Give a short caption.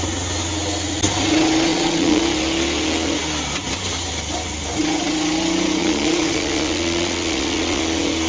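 Duromax 440cc 18 hp single-cylinder small engine driving a car under load. Its pitch breaks off and comes back several times as the gears are changed.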